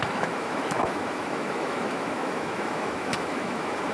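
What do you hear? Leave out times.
Steady rush of a flowing stream, broken by scattered sharp clacks of river stones knocking together as they are handled, over a dozen in all.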